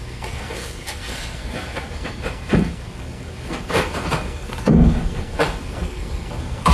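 A few wooden door knocks and thuds over quiet room tone, the loudest about four and a half seconds in and another cluster near the end.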